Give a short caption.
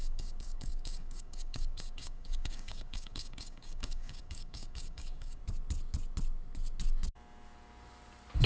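A small paintbrush scratching paint onto paper in many short, soft strokes.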